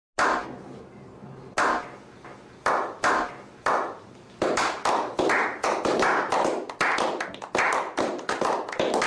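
Hand clapping by a small group of men: a slow clap, single claps about a second apart, that from about halfway speeds up as more hands join, building into a quick round of applause.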